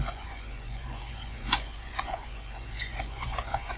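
Computer keyboard being typed on: a dozen or so light, irregular key clicks, more of them in the second half.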